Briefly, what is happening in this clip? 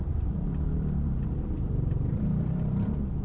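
Car being driven: steady low engine and road rumble.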